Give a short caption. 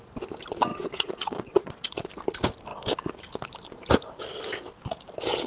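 Close-miked eating sounds: wet chewing and lip-smacking of braised fish, thick with sharp clicks, now and then with chopsticks clinking against a metal bowl.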